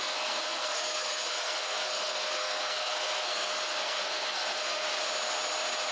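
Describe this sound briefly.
Dyson cylinder vacuum cleaner switched on.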